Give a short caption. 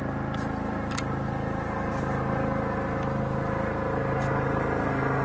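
Low-flying helicopter overhead: a steady engine and rotor hum made of several held tones, growing steadily louder.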